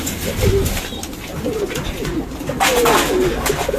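Domestic pigeons cooing in a loft, a run of low, wavering coos repeating throughout.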